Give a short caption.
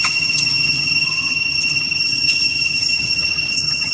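Outdoor ambience: a steady high-pitched whine in two pitches over a low rumble.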